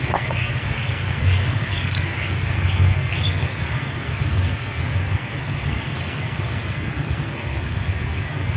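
Night-time ambience: a steady, high-pitched cricket trill over a low hum, with a few short rising chirps in the first few seconds.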